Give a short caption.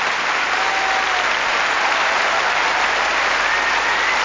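Large theatre audience applauding, a steady, sustained ovation of many hands clapping.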